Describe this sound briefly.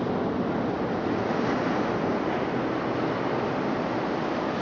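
Recorded ocean surf: a steady wash of waves, the sound piece of a gallery installation.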